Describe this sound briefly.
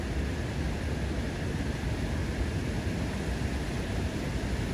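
Steady rushing of the Brooks River's rapids and falls, an even noise with no breaks.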